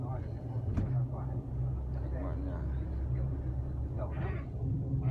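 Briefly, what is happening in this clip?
Steady low drone of a bus engine and running gear, heard from inside the passenger cabin.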